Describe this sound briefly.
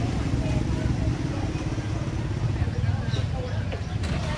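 Busy street-market ambience: overlapping chatter of vendors and shoppers over a steady low rumble of passing motorbikes.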